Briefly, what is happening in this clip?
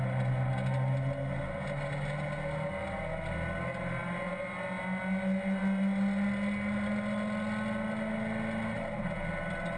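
Race car engine heard from inside the cabin of a Renault Twingo Cup car at racing speed, its note climbing under acceleration and dropping sharply a few times as it changes gear or brakes, over constant road and wind roar.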